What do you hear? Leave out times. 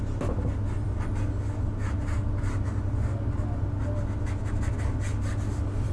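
A flat watercolour brush stroking and scrubbing across damp watercolour paper in a run of short, soft rubbing strokes.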